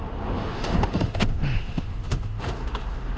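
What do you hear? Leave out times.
Car with a steady low rumble.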